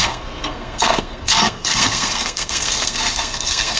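Stick-welding arc crackling and hissing as a steel plate is tack-welded in place, with a few louder spurts.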